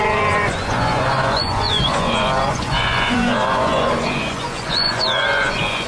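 A wildebeest herd calling: many grunting, bleating calls overlapping one after another.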